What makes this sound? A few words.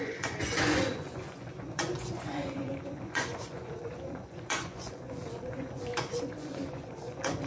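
spoon and pan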